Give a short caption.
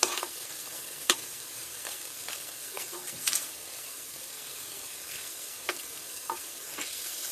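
Pakoras deep-frying in hot oil, a steady sizzle with scattered sharp clicks and pops.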